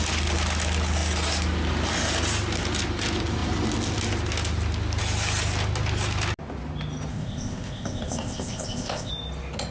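Packing paper crinkling and rustling as a hand plane is unwrapped, over a low hum, for about seven seconds. It then cuts off abruptly, leaving a quiet outdoor background with a few faint bird chirps and a short trill.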